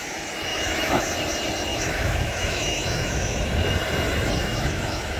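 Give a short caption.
Handheld blower running with a steady whine, blowing sawdust off freshly chainsaw-milled oak.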